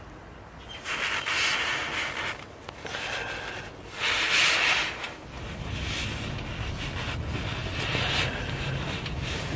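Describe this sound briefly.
Rustling and scraping handling noise as a gloved hand and sleeved arm work among the hoses and wiring of a car's engine bay.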